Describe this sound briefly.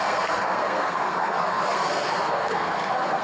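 Steady outdoor city background hum, like distant traffic, with a few short, faint higher-pitched whirs and a couple of small clicks.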